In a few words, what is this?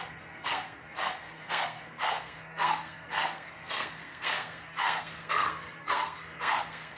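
breathing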